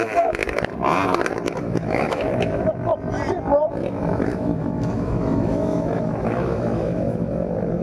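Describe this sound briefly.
Motorcycle engines of a large group ride, running steadily with revs rising and falling at times, heard from a rider's own bike.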